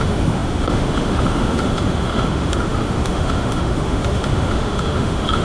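Mountain bike ridden over a bumpy dirt trail, heard through a handlebar-mounted camera: a constant rushing noise of wind and tyres on the ground, with scattered rattling clicks from the bike and mount as it jolts, the sharpest about half a second in and again near the end.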